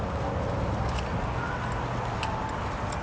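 Footsteps on asphalt, slow, about one step every second and a bit, over a steady low outdoor rumble.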